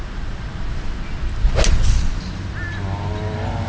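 Golf club striking a ball off the fairway: a single sharp crack about two seconds in.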